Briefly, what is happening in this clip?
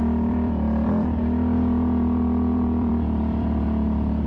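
ATV engine running at a steady throttle while riding, its pitch wobbling slightly with small throttle changes.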